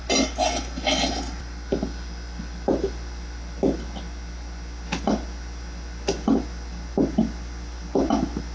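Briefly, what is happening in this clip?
A kitchen knife chopping on a plastic cutting board, cutting cooked duck meat.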